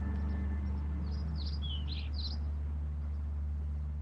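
A quick run of about five short, high bird chirps about a second in, over a steady low hum.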